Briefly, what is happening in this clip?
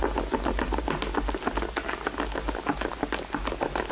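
Whipping cream being beaten by hand with a wire balloon whisk in a glass bowl: a fast run of clicks from the wires against the glass along with the slosh of the cream.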